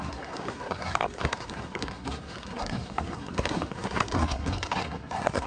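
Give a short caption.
Hoofbeats of a horse walking on a rocky gravel trail: an irregular run of clip-clops and stone crunches.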